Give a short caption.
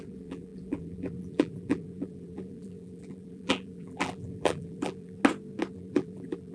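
Close-miked crunching and chewing of a marshmallow coated in hardened chocolate paste: a string of sharp, crisp crunches coming in bursts, over a steady electrical hum.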